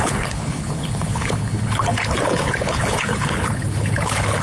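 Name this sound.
water splashing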